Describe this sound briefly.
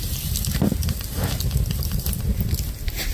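Wood campfire burning.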